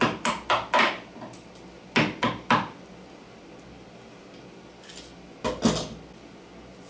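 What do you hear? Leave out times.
Wood chisel cutting a notch in a clamped wooden piece: a quick run of about ten sharp knocks and cracks of the chisel driving into the wood.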